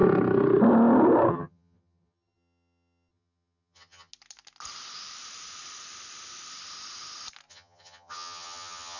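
A gorilla roar lasting about two seconds and cutting off, then a short silence. A few sharp clicks follow, then the long hiss of an aerosol spray can, broken once for about a second.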